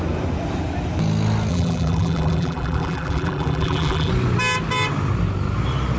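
Hino bus's diesel engine running as it pulls off the ferry ramp and passes close by, with two short horn toots about four seconds in.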